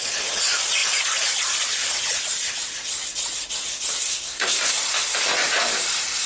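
Hot steel tong blank quenched in a tub of water, hissing and sputtering loudly as the water flashes to steam against it. The hiss breaks off briefly about four and a half seconds in, then picks up again and tails off near the end.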